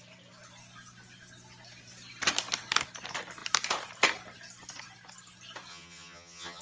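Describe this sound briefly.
Steady low hum of aquarium equipment with water trickling and dripping.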